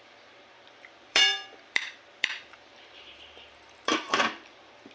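Tableware clinking on a dining table: one loud ringing clink about a second in, two sharper clicks soon after, and a short clatter of dishes about three and a half seconds in.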